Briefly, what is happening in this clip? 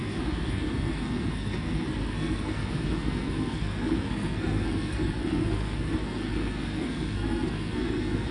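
A sailing yacht's auxiliary engine running steadily as the boat motors along, a low, even rumble.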